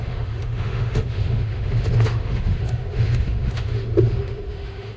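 Mountain bike riding over a rough dirt trail: a steady low rumble of wind and the ride on the bike-mounted camera's microphone, with scattered clicks and rattles from the bike.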